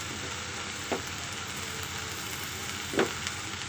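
Amaranth leaves frying in oil in an aluminium kadai, a soft, steady sizzle, with two brief clicks, about a second in and again near the end.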